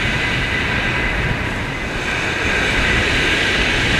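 Strong wind buffeting the microphone, with surf breaking on a shingle beach behind it: a steady rumble and hiss.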